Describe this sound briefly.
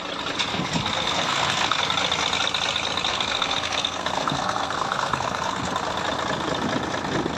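Mercedes-Benz Actros truck diesel engine idling steadily after a fresh engine-oil and filter change, run to check the service.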